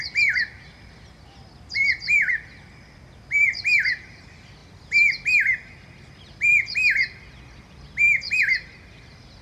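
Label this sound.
hawk-cuckoo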